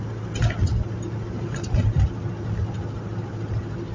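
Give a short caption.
Steady engine and road drone heard from inside a moving vehicle's cab.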